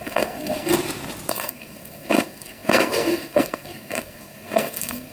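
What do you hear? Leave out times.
Close-up crunching of hard baked-clay chunks, broken clay diya pieces, bitten off one by one in sharp, uneven crunches with quieter chewing in between.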